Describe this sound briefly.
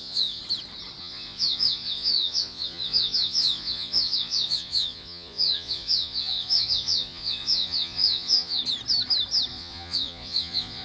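A cage-full of white-eyes (pleci) calling together.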